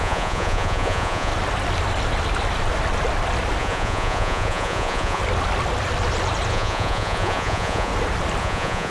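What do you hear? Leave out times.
A small stream running and splashing over rocks, a steady, even rush of water.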